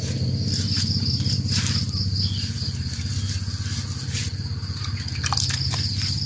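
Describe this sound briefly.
Insects chirring in a steady, pulsing high drone over a constant low hum, with scattered faint clicks.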